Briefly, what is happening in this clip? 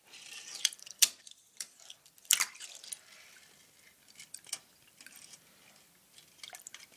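A Tech Deck fingerboard slapping and splashing in shallow water in a porcelain sink.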